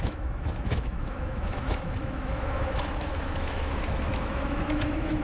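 Wind rumbling on the microphone with road noise from riding along a paved street, scattered with small clicks and knocks. A faint steady hum comes in near the end.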